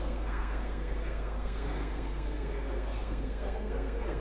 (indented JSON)
{
  "title": "Power Station of Art, Shanghai - Works erection test",
  "date": "2013-12-02 16:27:00",
  "description": "Voice conversations between staff, Construction workers are arranged exhibition, the third floor, Binaural recording, Zoom H6+ Soundman OKM II (Power Station of Art 20131202-3)",
  "latitude": "31.20",
  "longitude": "121.49",
  "altitude": "16",
  "timezone": "Asia/Shanghai"
}